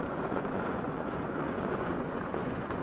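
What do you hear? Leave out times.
Honda Africa Twin CRF1000L motorcycle on the move.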